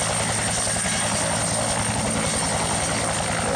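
Turbine helicopters running close by, rotors turning: a steady high turbine whine over a fast, even rotor beat.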